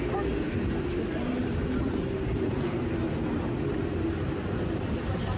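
City street ambience: a steady low rumble of traffic mixed with the chatter of passers-by.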